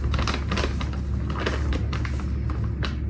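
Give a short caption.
A plastic food packet crinkling and crackling in the hands as it is handled and opened.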